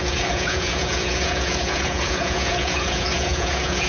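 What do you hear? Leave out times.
Tap water running steadily into a stainless steel sink, with a faint steady hum underneath.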